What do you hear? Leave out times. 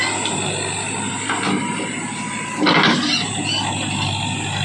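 Tractor-mounted backhoe working, with the tractor engine running steadily.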